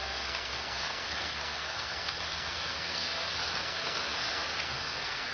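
Indoor competition pool: a steady wash of splashing water echoing around the pool hall, with a low steady hum underneath.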